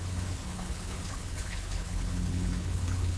Bamboo grove in Tsuji, Rittō City, Shiga Prefecture, Japan - Wind in Bamboo
Wind passing through a small bamboo grove with some dry and fallen branches, aircraft and nearby traffic. Recorded with a Sony PCM-M10 recorder and two small omnidirectional microphones attached to either side of a backpack lying on the ground.
Rittō-shi, Tsuji, 八王子薬師堂, 13 March 2019, 14:40